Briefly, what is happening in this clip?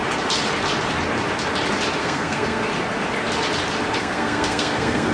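Steady rain falling, with scattered drop splashes.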